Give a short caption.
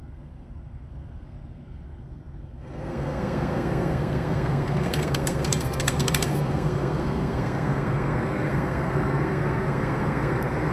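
Steady low rumble and hum of a car ferry's engines, heard inside a passenger cabin where the vibration makes a water bottle tremble.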